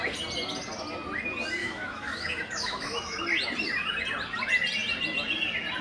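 Young white-rumped shamas (murai batu) singing all at once: a dense, unbroken tangle of overlapping whistles, rising and falling glides and fast chattering trills from many caged birds.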